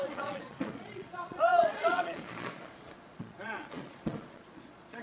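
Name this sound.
voices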